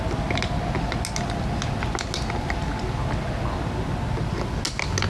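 Clear plastic water bottle crackling and clicking in a monkey's hands as it grabs and turns it: scattered sharp clicks, then a quick cluster of them near the end.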